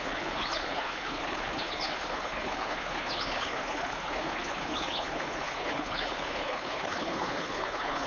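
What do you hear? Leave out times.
A creek flowing, a steady rush and babble of water whose tone shifts abruptly a few times.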